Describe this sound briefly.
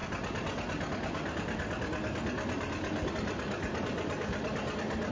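Engine of a small narrow-gauge park-railway diesel locomotive running as it pulls the train, with a slow, uneven low chugging.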